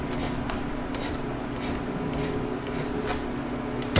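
A stylus scratching across a tablet screen in short strokes, about two a second, as hatch lines are drawn to shade a region of a graph.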